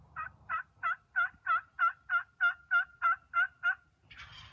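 A run of about a dozen turkey yelps, evenly spaced at about three a second and growing louder over the first few notes. A brief rustle follows near the end.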